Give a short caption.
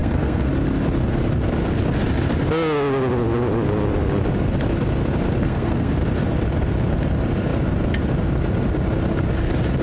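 Motorcycle riding at road speed: a steady engine note buried in heavy, constant wind noise on the microphone.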